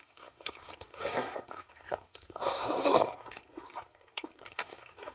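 A person eating oyster noodle soup close to the microphone: chewing and biting, with a few short clicks and two longer noisy stretches, the louder one about two and a half seconds in.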